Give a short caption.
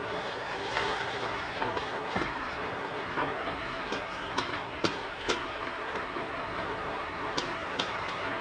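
Hydraulic demolition excavator working steadily while its grapple tears into brick and concrete walls; broken masonry and timber crash and clatter down again and again.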